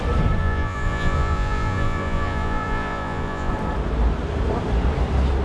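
Low rumble of wind and street traffic during a city bicycle ride, with a steady high tone of several pitches that fades out about three and a half seconds in.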